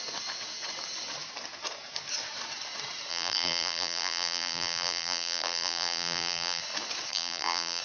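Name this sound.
cooking pot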